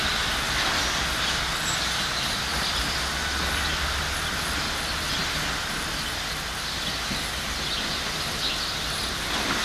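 Diesel railway engine running steadily, a low rumble under the open-air background of a rail yard.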